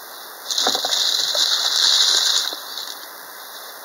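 Thin clear plastic bag crinkling and rustling for about two seconds, beginning with a small click about a second in, as hands work a vinyl doll part out of its wrapping.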